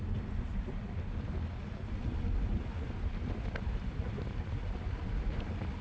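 Steady low rumble of road and wind noise inside a Kia car's cabin as it coasts in neutral at about 90 km/h.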